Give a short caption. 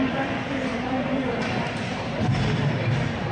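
Echoing hubbub of an indoor ice rink: indistinct voices of children and coaches, with scattered sharp clacks of hockey sticks and pucks on the ice.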